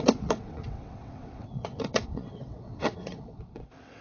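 Plastic latches on a polymer utility box being pressed shut: a quick cluster of sharp clicks in the first half-second, followed by a few fainter scattered clicks and knocks.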